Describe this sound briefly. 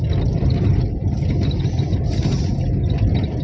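Road noise inside a car driving over a rough gravel road: a steady low rumble of tyres and engine, broken by scattered small knocks and rattles from the bumps.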